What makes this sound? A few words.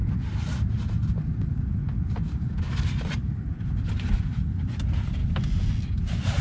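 inflatable pillow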